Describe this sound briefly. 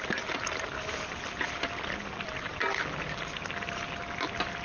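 A metal ladle clinks and scrapes against a steel wok of simmering fish broth, with liquid poured into the pan.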